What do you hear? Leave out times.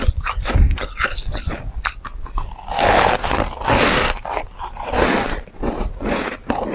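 Refrozen white ice being bitten and chewed up close.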